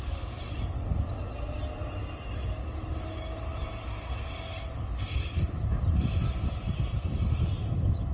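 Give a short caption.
Low, steady rumble of a log freight train moving away into the distance.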